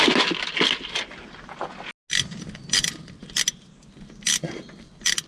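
Small metal screws clinking and rattling in a clear plastic parts organizer as it is handled and picked through, a string of short, separate clicks with quiet gaps between them.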